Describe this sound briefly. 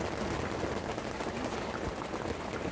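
Heavy rain mixed with a little hail pelting a yacht's canvas bimini and deck, a dense hiss shot through with sharp individual hits.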